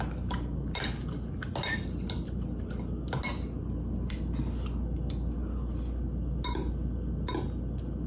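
Metal spoon clinking and scraping against a glass bowl while scooping ice cream: a handful of short, sharp, irregular clinks, the loudest about two and three and a half seconds in.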